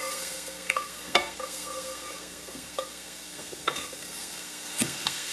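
Light metallic clinks and taps, about half a dozen spread out, some ringing briefly, as a two-stroke triple's crankshaft with its main bearings is lowered and settled into the aluminium lower crankcase half.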